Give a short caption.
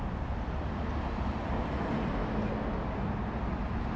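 Steady road traffic on a city street: a continuous rumble of passing motor vehicles, engines and tyres.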